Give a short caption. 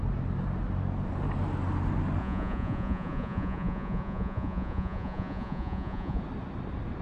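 Road traffic: motor vehicles passing, over a steady low engine rumble.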